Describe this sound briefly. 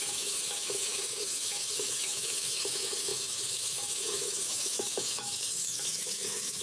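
Chopped vegetables and whole spices sizzling in hot oil in a pressure cooker, being roasted as the base of a rice dish, while a wooden spatula stirs them, scraping and knocking against the pot.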